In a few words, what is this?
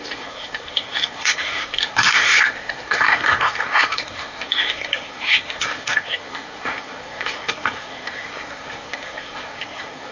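handling noise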